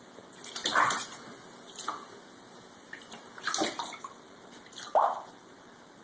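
A cat's paws patting and splashing in shallow water on a bathtub floor: about five short, separate splashes, the loudest about five seconds in.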